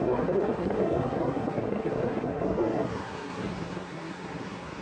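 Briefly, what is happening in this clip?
Lasko Cyclone electric fan running with a steady motor hum.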